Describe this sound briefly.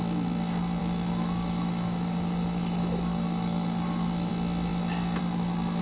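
A steady low hum, made of several constant tones, with a few faint light clicks.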